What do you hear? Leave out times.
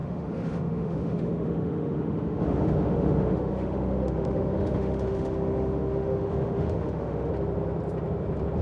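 Tour coach heard from inside the passenger cabin while driving at speed on the motorway.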